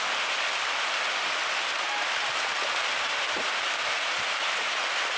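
Steady rain falling, an even hiss with a few louder drops ticking now and then.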